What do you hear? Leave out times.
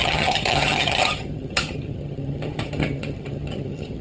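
Hand valve lapping on a Tecumseh HSK70 cylinder head: a valve is twisted back and forth on its seat with abrasive lapping compound, making a metal-on-metal scraping, grinding the valve face and seat to a matching seal. It comes in several spells.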